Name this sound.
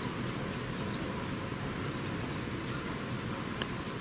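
bird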